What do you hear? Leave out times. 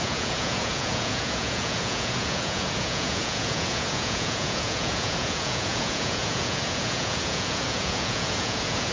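Waterfall rushing: a steady, even hiss of falling water.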